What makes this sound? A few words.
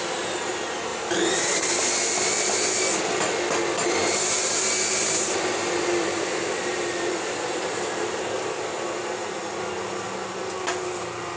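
angle grinder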